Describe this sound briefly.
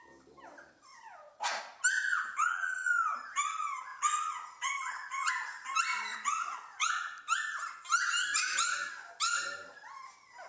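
Three-week-old Jämthund (Swedish Elkhound) puppies crying and yelping.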